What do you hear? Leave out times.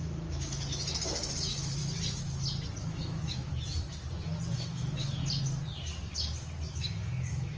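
Many quick, high chirps from small birds, over a steady low hum.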